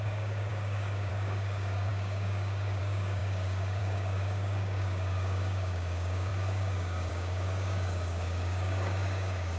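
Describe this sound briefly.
Komatsu D51P crawler bulldozer's diesel engine running steadily under load as it pushes soil.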